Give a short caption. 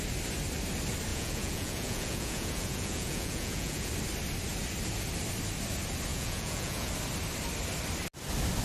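Waterfall tumbling over rock ledges into a pool: a loud, steady rush of falling water.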